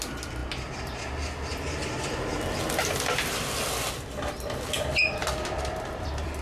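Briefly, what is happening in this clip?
A dry twig pigeon nest being pulled loose and handled by gloved hands.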